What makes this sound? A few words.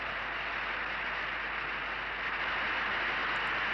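crowd applause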